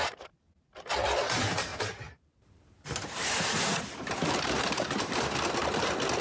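Plastic toy garbage trucks rattling and clattering as they are handled, in three bursts: two short ones, then a longer run of about four seconds.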